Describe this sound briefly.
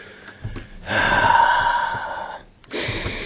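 A man taking deep, loud breaths close to the microphone.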